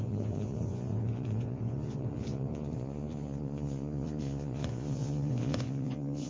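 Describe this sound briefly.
MAZ 103 city bus heard from inside the passenger cabin while driving: a steady engine and drivetrain drone with road noise and light clicks.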